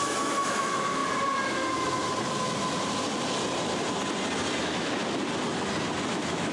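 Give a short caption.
CSX double-stack intermodal container train rolling steadily past at close range: a continuous rumble and rush of well-car wheels on the rails.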